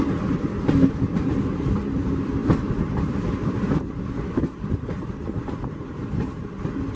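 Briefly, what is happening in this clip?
Passenger train running along the track, heard from the side of a moving carriage.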